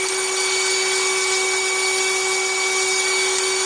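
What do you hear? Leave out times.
Table saw running and cutting grooves along the bottom edges of drawer sides, to take a 1/4 inch hardboard bottom.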